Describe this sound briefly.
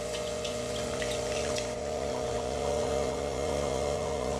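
Philips 1200 Series espresso machine's pump buzzing steadily while it dispenses brewed coffee, with the coffee streaming into a glass measuring cup.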